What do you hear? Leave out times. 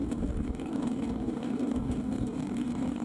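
Steady rush of wind and road noise from a moving road bicycle, with a constant low hum and no break in level.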